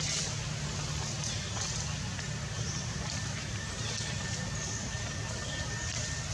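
A steady low engine hum, with faint scattered clicks over it.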